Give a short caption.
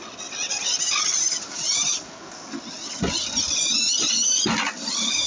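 Battery-powered toy RC monster truck driving in repeated bursts across a smooth tiled floor: its small electric motor and gears whirring and its rubber tyres squealing as it speeds off and turns. A couple of sharp clicks and low rumbles come between the runs.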